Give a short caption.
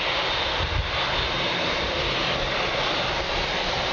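A Boeing 747-8F freighter's GE GEnx-2B turbofans running as it taxies close past. They make a steady rushing noise with a high whine on top.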